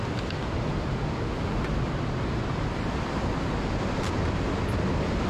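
Steady rush of sea surf washing against a rocky shore, with wind rumbling on the microphone.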